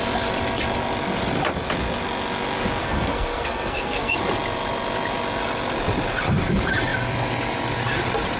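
Boat motor idling with a steady hum, with a few faint clicks over it.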